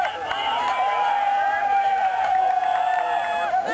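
Spectators yelling together, many voices overlapping, with one voice holding a single long shout that sinks slightly in pitch over about four seconds.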